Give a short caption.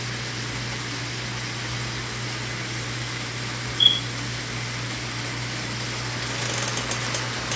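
Pot of mussels simmering in butter sauce: a steady low hum and faint hiss.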